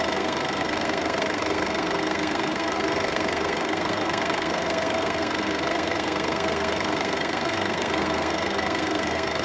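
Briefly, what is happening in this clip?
Cine film projector running steadily: an even mechanical whirr with a constant hum.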